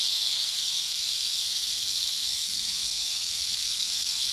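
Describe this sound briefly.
Snake hissing: a continuous breathy hiss.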